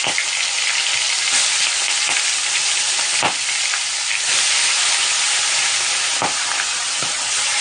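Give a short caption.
Small fish pieces frying in hot mustard oil in a kadai.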